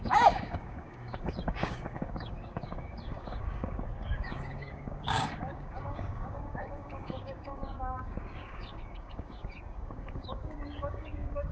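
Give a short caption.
Horses cantering on a sand arena, hooves thudding on the sand, with indistinct voices.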